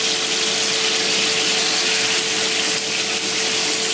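Beef steaks sizzling in hot oil in a frying pan: a steady, even sizzle.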